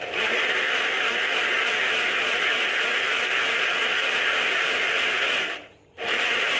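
Small single-serve bottle blender running in two pulses, blending moringa leaves, calamansi and oregano with water: a steady whirring for about five and a half seconds, a brief stop, then it starts again near the end.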